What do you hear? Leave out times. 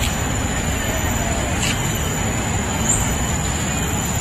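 Garden ambience.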